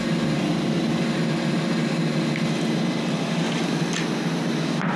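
Steady low background noise with a few faint clicks, and one sharp click near the end.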